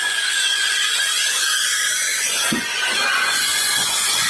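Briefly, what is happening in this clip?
Shop vac running, a steady high whine from its motor over the rush of air through the hose.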